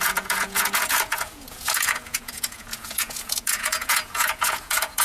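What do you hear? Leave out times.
Irregular light metallic clicks and clinks of parts and tools being handled on a moped's rear drum brake.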